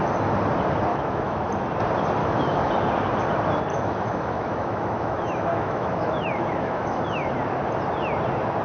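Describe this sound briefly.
Birds calling over a steady rushing background: many short, quick falling chirps scattered throughout.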